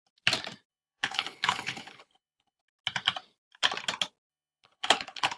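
Typing on a computer keyboard: quiet keystrokes in about five short bursts with brief pauses between them.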